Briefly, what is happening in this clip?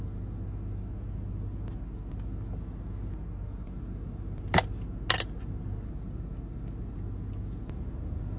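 Car engine idling, a steady low hum heard inside the cabin.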